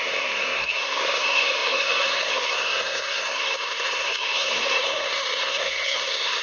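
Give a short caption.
A few faint clicks.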